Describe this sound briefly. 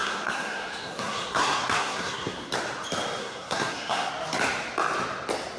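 Pickleball paddles striking a plastic pickleball in a fast rally at the net.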